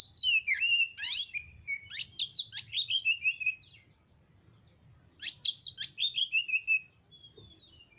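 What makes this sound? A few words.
magpie-robin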